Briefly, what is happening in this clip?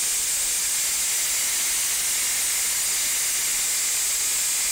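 Steam hissing loudly from narrow-gauge steam locomotive No. 190, heard from inside the cab.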